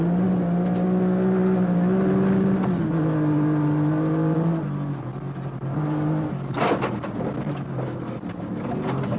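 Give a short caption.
Rally car engine heard from inside the cabin at speed, revving up through the gears and dropping back for corners, its pitch climbing, holding and falling several times. A few sharp knocks stand out.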